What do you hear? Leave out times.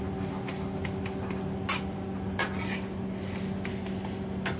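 Steel spatula chopping and scraping scrambled eggs and bacon on a flat-top griddle.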